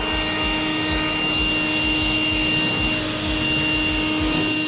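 Handheld leaf blower switched on and running at a steady whine over rushing air, blowing sawdust off freshly sawn pine boards.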